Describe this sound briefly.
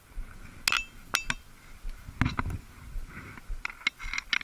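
Dozens of irregular sharp clicks, knocks and scrapes from a body-worn action camera's housing being bumped and rubbed by hands, sleeves and dry brush, over a faint steady high hiss.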